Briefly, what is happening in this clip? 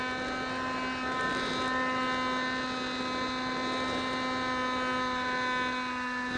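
Model aircraft's motor and propeller running steadily, heard from on board: one even, droning pitch held almost constant throughout, over a light rush of air.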